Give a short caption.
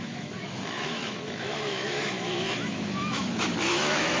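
Motocross dirt bike engines revving as the bikes race past, the pitch rising and falling with throttle and gear changes.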